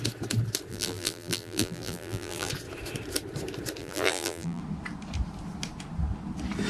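Quick, irregular small clicks and ticks of a hand screwdriver turning out the steering-arm screw on an RC truck's front suspension, with the plastic parts knocking as they are handled; the clicking thins out about four seconds in.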